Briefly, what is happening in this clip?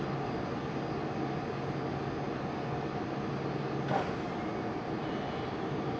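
Steady hum and rumble inside the passenger car of a 373 series electric train, its pitch unchanging, with a few scattered clicks and knocks.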